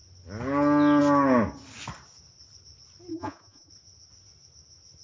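A cow moos once, a single low call lasting just over a second that rises and falls in pitch, over the steady high drone of insects.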